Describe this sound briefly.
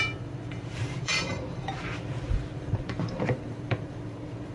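Metal spoons clinking against a ceramic plate and a serving pot: several sharp clinks.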